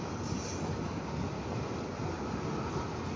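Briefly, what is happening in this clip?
Coal hopper wagons of a freight train rolling past on the rails.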